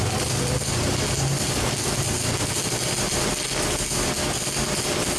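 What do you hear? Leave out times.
Steady workshop noise of welding work: a continuous dense hiss over a low machine hum, without letup.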